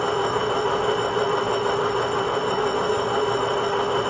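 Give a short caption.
Loksound 5 sound decoder in an HO-scale WDG4 diesel locomotive model, playing a steady diesel engine sound through the model's speaker while the locomotive runs.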